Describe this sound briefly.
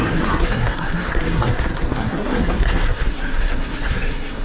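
Santa Cruz Bronson mountain bike descending a gravel trail: steady wind buffeting the chest-mounted camera's microphone, with tyres rolling over loose gravel and small stones and the bike rattling in frequent short clicks and knocks.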